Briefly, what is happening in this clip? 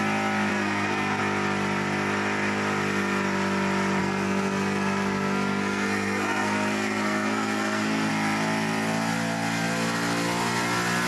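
Pickup truck's engine at wide-open throttle, held at high steady revs as it drags the weight-transfer pulling sled.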